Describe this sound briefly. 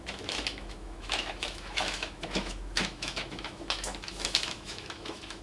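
Paper template and masking tape rustling and crackling as they are handled on a car's front fender, in irregular crinkles.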